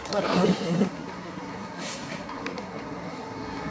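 Steady noise of street traffic heard from inside a parked car, with a brief bit of voice in the first second and a short burst of noise about two seconds in.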